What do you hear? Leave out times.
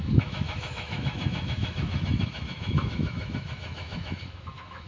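Excavator and dump truck working at a distance: steady engine drone with a high whine, dipping briefly now and then, and scattered low thumps.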